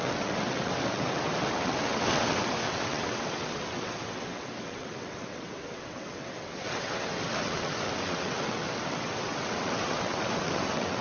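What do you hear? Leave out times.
Ocean surf rushing steadily.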